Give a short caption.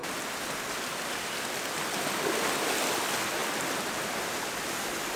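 Sea surf washing over shoreline rocks: a steady rush of waves.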